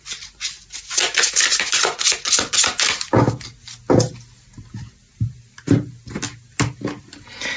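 A deck of tarot cards shuffled by hand: a quick run of card flicks in the first half, then a string of separate soft taps as the cards are handled.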